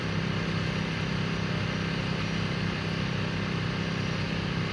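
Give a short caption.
An engine running steadily at constant speed: an even, low drone that does not change in pitch.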